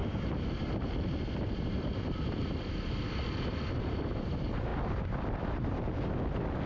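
Motorcycle riding at speed: steady wind rushing over the microphone, with engine and road noise beneath.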